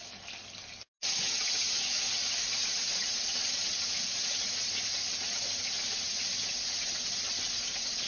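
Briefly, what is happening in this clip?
Onions and vegetables sizzling as they fry in hot oil in a frying pan, a steady hiss with light scrapes of tongs stirring them. The hiss drops out briefly several times.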